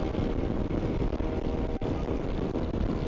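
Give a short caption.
Yamaha XMAX 300 scooter's single-cylinder engine running steadily while riding at road speed, under heavy wind rumble on the microphone.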